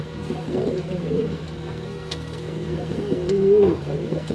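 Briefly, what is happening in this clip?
Pouter pigeon (buchón) cooing over and over, a steady run of short rolling coos.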